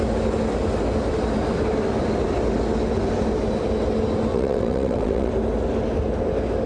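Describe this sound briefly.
Pair of JNR EF63 electric locomotives running slowly past on the track: a steady hum over a low rumble of wheels on the rails.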